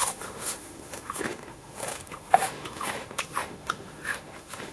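A Pringles sour cream and onion potato crisp bitten with a crunch at the start, then chewed with a run of small, irregular crunches.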